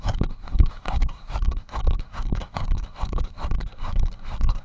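Rhodesian ridgeback running with an action camera strapped to its chest: a steady rhythm of thumps and rustling, a little over two a second, as each stride jolts the chest mount and harness.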